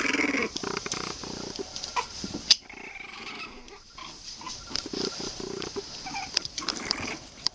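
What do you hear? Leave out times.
A litter of 23-day-old Boston Terrier puppies making many short, repeated little vocal sounds as they crawl and jostle over one another, with scuffling on the bedding.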